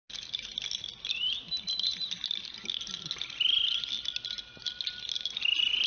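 Rainforest ambience: a steady high insect drone, with short rising chirps about one and a half seconds in, near the middle and near the end, the last two loudest, and scattered sharp clicks.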